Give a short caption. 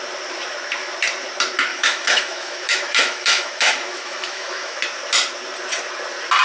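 A kitchen knife chopping snails on a small wooden board: sharp clicks in quick runs of several strokes each, over the steady rush of a stream.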